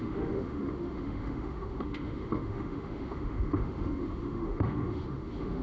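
Three sharp hand claps about a second apart, over a steady low outdoor stadium hum.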